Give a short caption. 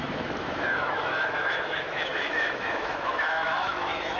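RNLAF AH-64D Apache attack helicopter flying a display pass, its twin turboshaft engines and rotors running steadily, with a voice speaking over it.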